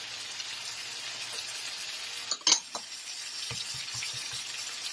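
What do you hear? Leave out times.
Onion and spice masala frying in oil in a nonstick pan, a steady sizzle.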